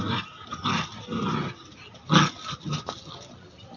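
Bully kutta (Indian mastiff) puppies growling in short bursts as they play-fight, about five, the loudest about two seconds in.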